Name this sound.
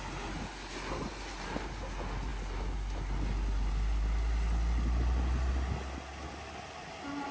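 truck engine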